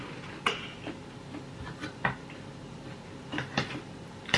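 Metal fork clinking and scraping on a ceramic plate while eating: a handful of short, sharp clinks, the loudest near the end.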